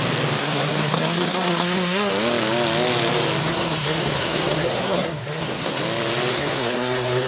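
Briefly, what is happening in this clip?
Several demolition derby compact cars' engines revving hard together, their pitches repeatedly rising and falling as they push and ram, over a dense roar of exhaust noise.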